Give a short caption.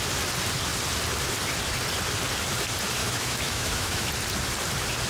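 Steady rain falling, an even hiss with a low rumble underneath that holds without a break.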